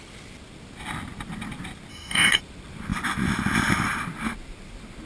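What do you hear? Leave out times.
Handling noises at a plastic gold pan with water and black sand in it: two short stretches of scraping and swishing.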